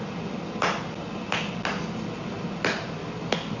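A slow, unhurried beat of sharp finger snaps, about one a second, with a couple coming closer together.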